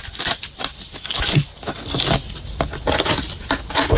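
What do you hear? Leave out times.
Glossy slime being worked by hand, giving rapid sticky clicks, pops and crackles.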